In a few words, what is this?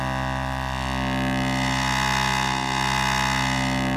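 synthesizer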